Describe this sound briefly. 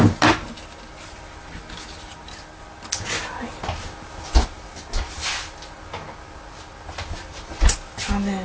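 Cardstock pieces being handled and set down on a craft mat: light paper rustles and scattered small taps.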